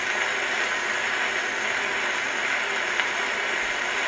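Steady hiss of record surface noise from an acoustic phonograph, the stylus running on in an empty stretch of groove once the recitation has ended. A faint tick comes about three seconds in.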